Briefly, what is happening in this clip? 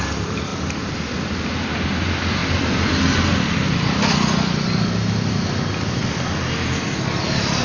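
Street traffic noise.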